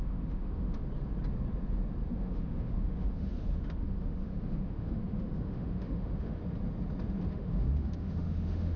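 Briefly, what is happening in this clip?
A car's engine and tyres on a wet road, heard from inside the cabin as a steady rumble.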